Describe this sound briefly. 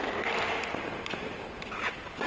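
Tennis balls struck by racquets in a doubles rally.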